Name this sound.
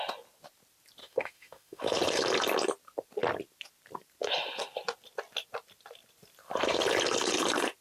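slurping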